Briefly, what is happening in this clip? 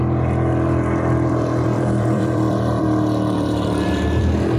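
Drag boat engine running hard and steady as the boat speeds past, with the hiss of its spray.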